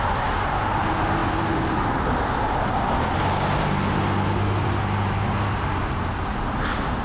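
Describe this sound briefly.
City traffic and road noise heard from a moving bicycle: a steady rush.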